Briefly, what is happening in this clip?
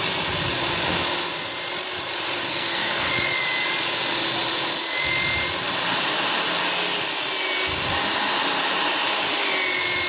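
Handheld electric drill running steadily as its bit bores into a motorcycle battery's lead terminal.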